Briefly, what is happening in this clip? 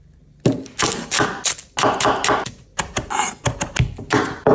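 Kitchen food-prep sounds in quick succession: stirring and tapping in a bowl, short knocks and clinks, and an egg being cracked.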